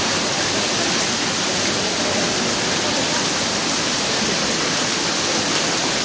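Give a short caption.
Water pouring and dripping steadily from a rock tunnel's ceiling and walls onto a flooded floor: an even, unbroken rushing hiss inside the tunnel.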